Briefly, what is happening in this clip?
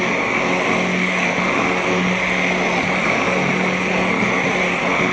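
Immersion (stick) blender running steadily down in a jar of mayonnaise, a constant motor hum with a churning whir, as broken mayonnaise is blended back into an emulsion.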